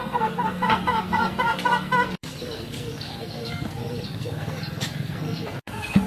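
Chickens clucking in quick runs of short calls, then small birds chirping over a low steady hum. A series of sharp knocks comes near the end.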